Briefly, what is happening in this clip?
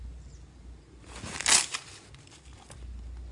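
Slime being pressed and squeezed by hand close to the microphone, giving bursts of crackling and popping.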